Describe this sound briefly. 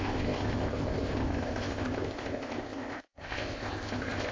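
Wind rushing over a chest-mounted action camera's microphone while a Giant Fathom 2 hardtail mountain bike rolls fast over loose gravel and rock, with tyre rumble and a steady hum from the bike.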